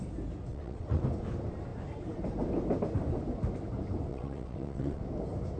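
Inside an Alstom X'Trapolis electric train car running at speed: a steady rumble of wheels on the track, with a few sharper knocks about a second in and around three seconds in.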